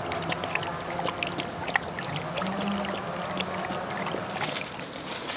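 Water trickling and splashing, with many small, irregular drips and plops over a steady wash.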